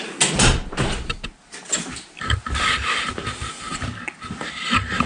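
Irregular knocks, bumps and footsteps on a concrete floor as a handheld action camera is carried around a workshop; a sharp knock about half a second in is the loudest. A faint steady whine comes in after about two and a half seconds.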